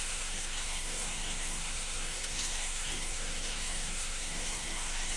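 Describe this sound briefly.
A freshly added batch of potato bites deep-frying in hot oil in a kadhai: a steady, dense sizzle of bubbling oil with a few sharp pops now and then.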